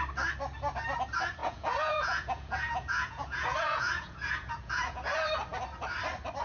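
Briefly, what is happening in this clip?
A mixed flock of chickens and turkeys clucking and calling almost without pause, many short overlapping calls. The birds are stirred up by a hawk close by.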